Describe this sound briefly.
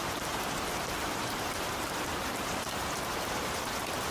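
Steady rain falling on a surface: an even hiss with scattered small drop ticks throughout.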